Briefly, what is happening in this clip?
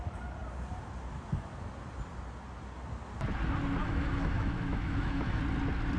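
Cyclists riding past in a group with faint voices.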